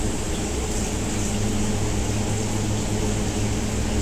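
Steady low hum and hiss of background noise, even throughout, with no distinct knocks or tool sounds.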